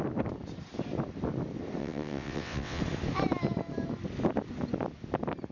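Wind buffeting the microphone over the rush of sea water past a sailboat under way, steady throughout. A brief voice-like sound breaks in about three and a half seconds in.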